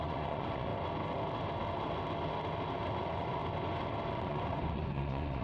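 Ship's engines and machinery running with a steady low drone and a few steady tones above it.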